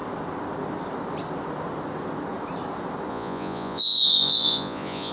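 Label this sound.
songbird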